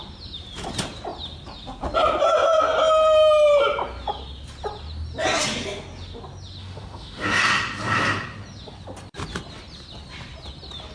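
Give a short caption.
Game-breed rooster crowing.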